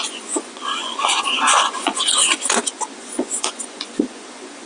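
Paper sticker sheets rustling and a sticker being peeled off and pressed onto a planner page, with a few light clicks and taps of fingers and fingernails on paper; the sharpest click comes about halfway through.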